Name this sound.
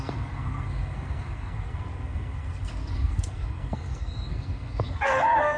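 compound bow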